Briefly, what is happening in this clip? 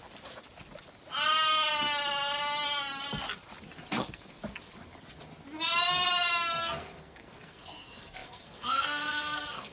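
Zwartbles lambs bleating over and over.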